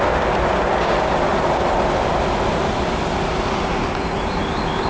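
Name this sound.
ambient noise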